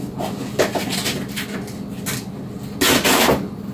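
Someone rummaging through belongings to find a gas mask: scattered light knocks and rustles, with a loud double scrape-and-rustle about two and a half seconds in.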